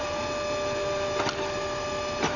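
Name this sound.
chainsaw, log splitter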